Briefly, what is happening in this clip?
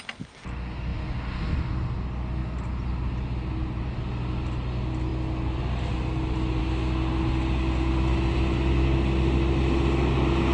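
A few short knocks.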